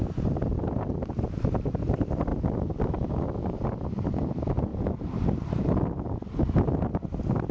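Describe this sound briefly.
Wind buffeting the microphone of a handheld camera: a loud, uneven rumble that keeps surging and dropping.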